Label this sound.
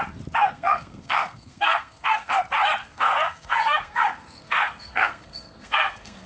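dog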